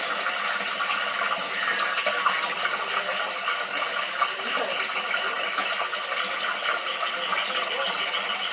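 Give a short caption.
Tropical rainforest insect chorus: several steady, pulsing buzzes layered at different pitches.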